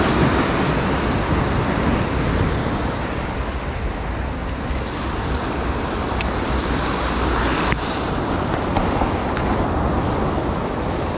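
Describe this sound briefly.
Sea waves surging and breaking against shoreline rocks, with wind rumbling on the microphone.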